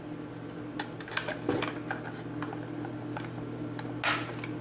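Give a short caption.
Light plastic clicks and taps as the halves of a DJI Phantom 4's plastic shell are pressed together along the seam.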